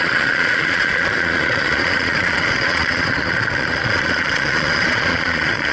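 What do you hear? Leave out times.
Steady rush of airflow over the camera's microphone as a skydiver flies a parachute canopy in to land.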